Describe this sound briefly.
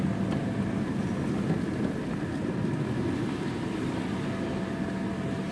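Car driving steadily, its engine and tyre noise heard from inside the cabin as an even, low hum.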